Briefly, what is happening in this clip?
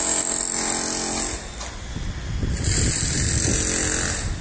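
Outdoor rumble and hiss coming in uneven gusts.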